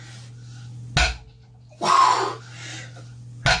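A man's short, forceful exhalations and grunts of effort during barbell deadlift reps, with sharp short sounds about a second in and again near the end. A steady low hum runs underneath.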